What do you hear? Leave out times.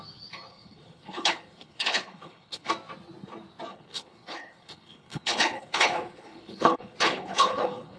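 Hand tools knocking, clicking and clinking against a small wooden cabinet as it is worked on.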